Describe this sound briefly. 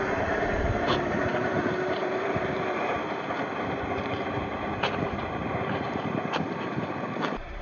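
Electric motors and gear drives of 1/10-scale RC crawler trucks with brushed 540 27T motors running, with a whine that rises and falls. Two loud rushing splashes come as a truck ploughs through a muddy puddle.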